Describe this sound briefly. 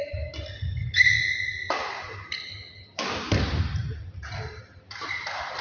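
Badminton rally.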